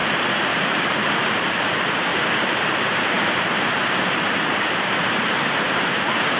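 Small waterfall and cascading stream rushing steadily over rocks.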